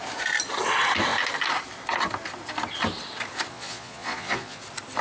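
Irregular metal clicks, taps and light scrapes from a bolt and nut being fitted by hand into a VW Mk2 front control arm mount on the subframe, with a sharper knock about a second in.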